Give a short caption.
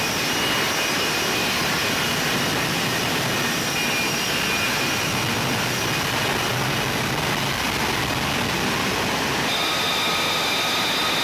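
F-35B Lightning II jet noise: first the dense, loud rush of the jet hovering for a vertical landing, its F135 engine and lift fan running.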